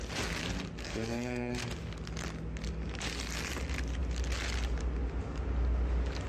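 Clear plastic bag rustling and crinkling as it is handled and opened, in uneven bursts. About half a second in, a short wavering vocal sound is heard, and a low rumble runs underneath, stronger near the end.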